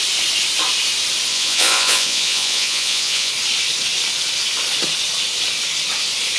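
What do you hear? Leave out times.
A steady high hiss, slowly fading.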